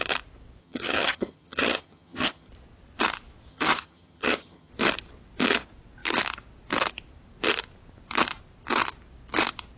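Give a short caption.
A mouthful of flying fish roe (tobiko) being chewed.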